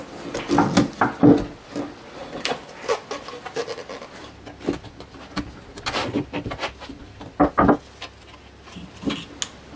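Rubber inner-tube sleeves being stretched and worked by hand onto a plywood drum: irregular rubbing and handling noises with a few light knocks.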